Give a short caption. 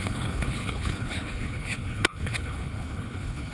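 Enduro-style motorcycle engine running steadily at cruising speed, mixed with wind buffeting the microphone.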